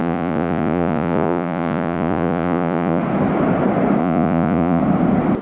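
Airbus A330-200 jet engines rumbling steadily as the airliner rolls down the runway after touchdown, building slightly, then cutting off abruptly near the end.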